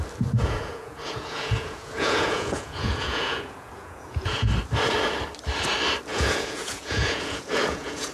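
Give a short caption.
A person breathing heavily close to the microphone, in repeated breaths, with irregular low thumps in between.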